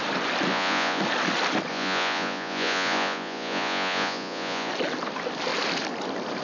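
Choppy sea water lapping and splashing against a kayak hull, in uneven swells about once a second, with wind on the microphone.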